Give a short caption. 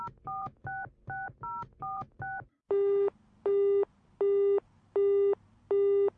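A telephone number being dialled on a touch-tone keypad, a quick run of key beeps, followed after a brief pause by the engaged tone.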